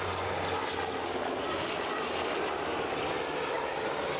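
Low-flying aircraft's engine droning steadily over a constant rush of noise, with a low hum that fades out about one and a half seconds in.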